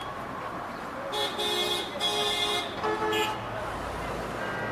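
Vehicle horns honking in street traffic: three short steady honks between about one and a half and three and a half seconds in, over a constant hum of traffic.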